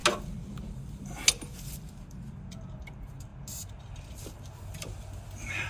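Two sharp metallic clicks about a second and a quarter apart, then faint small handling noises, from tools and parts being handled in an engine bay. A low steady rumble runs underneath.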